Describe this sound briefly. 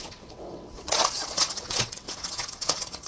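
Baseball card packs being opened and handled: wrappers crinkling and tearing, and cards clicking as they are flicked through, in busy bursts with a few short pauses.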